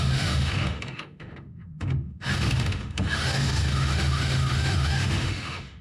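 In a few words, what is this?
impact wrench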